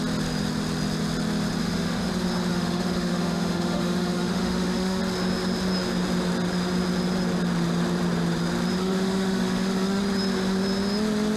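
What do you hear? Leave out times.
Motors and propellers of an FPV aircraft, recorded by its onboard camera, droning steadily in flight with a thin high whine above.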